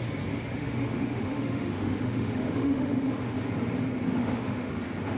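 HO-scale (1:87) model train running on the layout's track, giving a steady rumble of wheels and motor.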